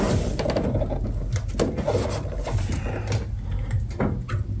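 Plastic OEM MTech 1 side skirt being handled and pressed against a BMW E30's sill to mark its clip positions: light rubbing with scattered small knocks and clicks.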